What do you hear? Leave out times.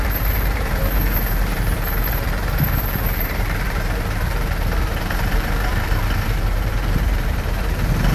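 Steady engine and road rumble heard from the open back of a songthaew (pickup-truck shared taxi) moving slowly in traffic.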